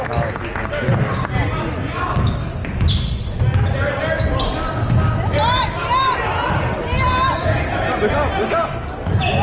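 Basketball game in a gym: the ball bouncing on the hardwood court and sneakers squeaking in short bursts, over crowd voices echoing in the hall.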